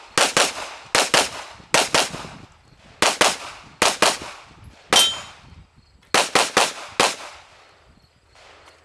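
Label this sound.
gunshot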